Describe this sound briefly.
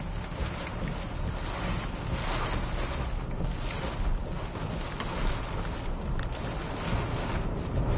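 Hurricane wind and heavy rain lashing a moving truck, heard from inside the cab: a continuous rushing noise that swells and eases with the gusts.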